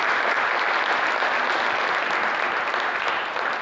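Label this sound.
audience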